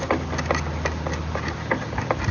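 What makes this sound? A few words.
screwdriver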